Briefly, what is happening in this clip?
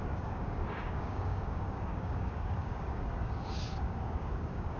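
Steady low outdoor rumble, with a few faint clicks scattered through it.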